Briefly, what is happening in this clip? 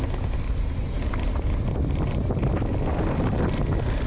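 Steady wind rushing over the microphone of a camera carried on a fast trail ride.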